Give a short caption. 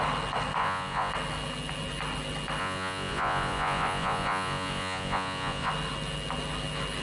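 Chalk tapping and clicking on a chalkboard as words are written out.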